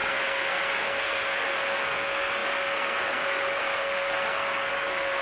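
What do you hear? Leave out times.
9-inch FPV quadcopter's brushless motors and propellers running at a steady cruise: a loud, steady whine over a rush of propeller noise.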